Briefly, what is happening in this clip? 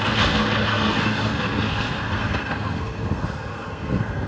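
Lifeboat engines droning as the boat speeds away at full power.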